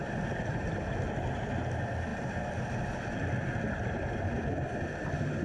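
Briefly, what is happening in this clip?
Steady underwater rushing noise picked up through a GoPro's waterproof housing during a scuba dive.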